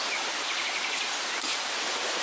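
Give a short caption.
Steady rushing of a river.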